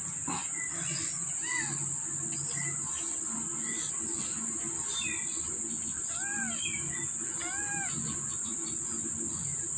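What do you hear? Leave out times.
Background ambience: a steady high-pitched insect drone, with small birds chirping on and off.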